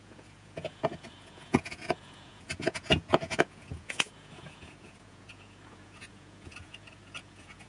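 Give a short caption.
Light clicks and taps as the parts of a Lotus Elise S1 cabin blower are handled and the fan wheel is fitted onto the motor shaft inside the blower housing.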